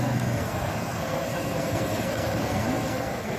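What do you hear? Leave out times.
Busy street ambience: steady traffic noise from passing vehicles.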